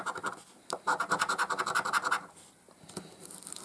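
A coin scraping the scratch-off coating of a lottery scratch card in rapid, even back-and-forth strokes, about nine a second. There is a short run right at the start and a longer one from about a second in to about two and a half seconds, then only faint scraping.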